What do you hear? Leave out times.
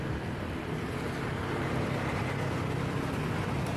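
Steady motor-vehicle engine noise: a continuous low hum and rumble with no distinct events.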